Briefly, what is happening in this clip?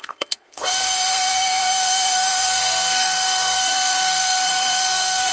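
A machine running with a steady high whine over an even hiss.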